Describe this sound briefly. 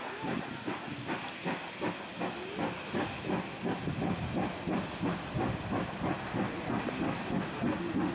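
Steam locomotive working its train.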